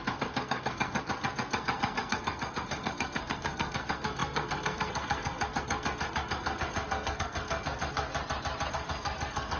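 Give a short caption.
Excavator-mounted hydraulic breaker hammering its chisel into road asphalt in a rapid, even run of blows, breaking up the pavement.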